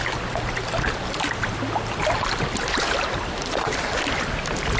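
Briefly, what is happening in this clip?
Water splashing and sloshing around a canoe under way at sea, with wind buffeting the microphone.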